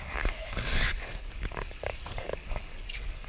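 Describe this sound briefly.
Wind buffeting the camera's microphone in a steady low rumble.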